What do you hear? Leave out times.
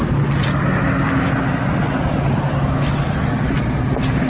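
Steady low hum of an idling engine, with a few footsteps crunching on gravel.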